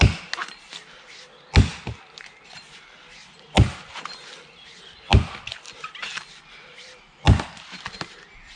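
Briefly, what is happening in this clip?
Axe chopping into the trunk of a standing tree.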